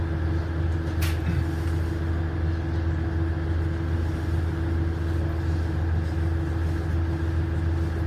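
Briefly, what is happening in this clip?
KiHa 100 diesel railcar's engine idling steadily while the railcar stands at the platform, heard inside the cabin as a low, even hum with a steady higher tone over it.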